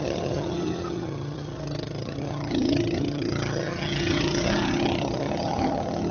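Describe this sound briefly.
Motorcycle engine running hard as it climbs a steep dirt trail, its revs rising and falling with the terrain.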